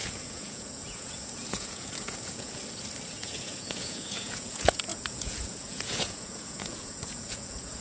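A steady, high-pitched insect chorus, with scattered light steps and knocks, the loudest about four and a half seconds in.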